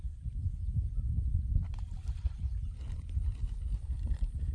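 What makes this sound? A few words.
plastic sack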